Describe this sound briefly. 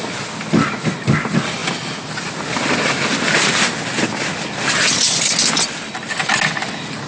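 A few light clicks and rattles of keys at the ignition.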